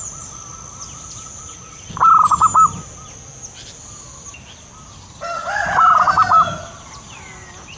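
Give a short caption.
Zebra dove cooing.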